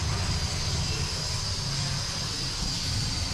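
Steady low background rumble with an even hiss and a faint high whine, without any distinct events.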